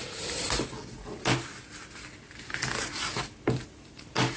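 A paper booklet and its card packaging being handled and opened: light paper rustling with about six sharp taps and clicks spread through, the loudest about one and a half seconds in and near the end.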